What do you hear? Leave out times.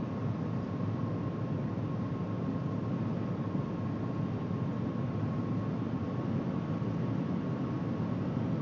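Cabin noise of the Shanghai Maglev (Transrapid) train running at speed: a steady rush with a faint high whine on top.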